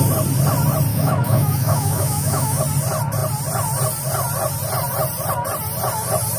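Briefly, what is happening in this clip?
Paint spray gun on a long hose spraying coating onto roof tiles: a loud steady hiss with a fast, even pulsing underneath.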